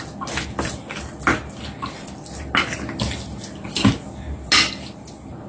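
Spoon mixing raw marinated chicken strips in a stainless steel bowl: soft wet squishing with a few sharp clinks of the spoon against the bowl, the loudest one late on.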